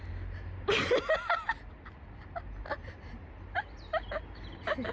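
A person laughing in a short burst about a second in, followed by fainter giggles and small voice sounds over a steady low rumble.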